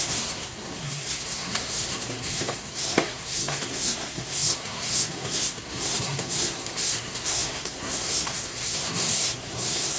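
Cloth towel rubbing over a candlepin bowling ball, faint quick wiping strokes about two a second, as the ball is cleaned and buffed with rubbing alcohol.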